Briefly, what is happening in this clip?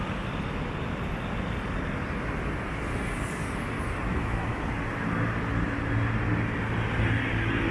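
Road traffic on a city street.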